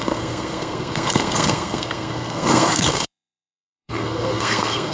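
Handling noise as a large mirror carp is gripped and lifted by hand: rustling with a few knocks, the loudest a sharp one about three seconds in. It is followed by a short stretch of dead silence, then a bird calling.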